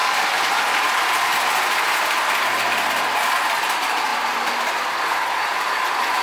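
Modern Marx tinplate toy trains running on three-rail tubular track: a steady rolling clatter of metal wheels on the rails with the whir of the locomotive's mechanism.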